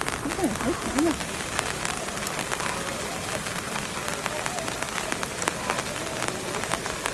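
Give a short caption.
Steady rain falling on tree leaves, with many individual drops ticking.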